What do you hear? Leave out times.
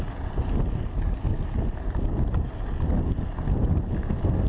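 Wind rushing over the microphone of a bike-mounted action camera as a mountain bike rolls down a dirt singletrack, with tyre rumble and knocks and rattles as the bike goes over bumps.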